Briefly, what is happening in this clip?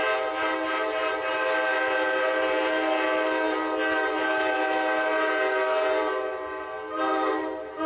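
Nathan K5LA five-chime air horn sounding its chord in long held blasts with a few short gaps.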